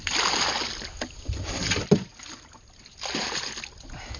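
Water being bailed out of a small boat with a plastic bucket and poured over the side into the river, splashing twice. There is a sharp knock about two seconds in.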